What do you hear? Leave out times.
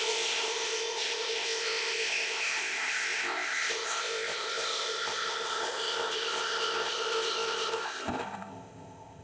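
A 750cc-class mini pulling tractor's engine running at full throttle under load as it pulls a weight-transfer sled.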